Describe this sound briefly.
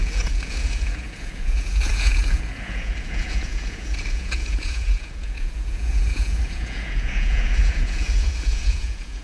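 Skis scraping and hissing over packed piste snow.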